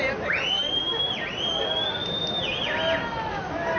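Spectators whistling loudly to cheer on racing swimmers. A long, piercing, high whistle sweeps up, breaks off briefly about one and a half seconds in and carries on until past two seconds, followed by a few shorter whistles. Crowd shouting and chatter run underneath.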